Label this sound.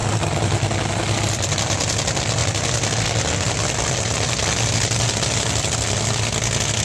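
race car engine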